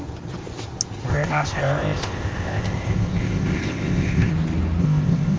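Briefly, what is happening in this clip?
Indistinct talking over car and car-park noise.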